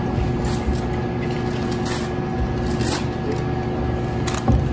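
Room noise in the pause before a live band starts: a low rumble and a faint steady electric hum, with a few soft clicks and shuffles.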